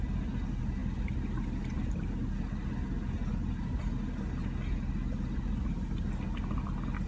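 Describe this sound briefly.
Steady low road and engine rumble inside a car's cabin while driving.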